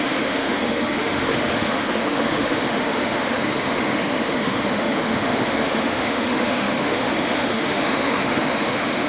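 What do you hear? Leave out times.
Bell 407 medical helicopter running on the pad, its turbine and rotors turning at a steady pitch without lifting off.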